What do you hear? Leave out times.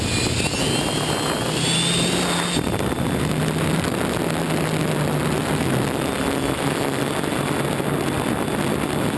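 Hexacopter's electric motors and propellers whirring close to the onboard camera, with a constant rushing noise.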